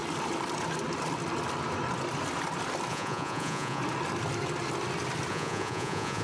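Propeller of a homemade electric outboard, a permanent-magnet DC motor on a 1979 Suzuki 5 hp lower unit, churning the water hard at high power as the throttle is pushed toward full. A loud, steady rush and splash of water, with a faint steady whine in it.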